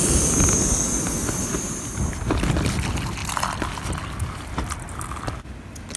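A gas canister camping stove burning with a steady hiss, which stops about two seconds in. Then water is poured from a collapsible kettle into a plastic mug, with a few light clicks and knocks.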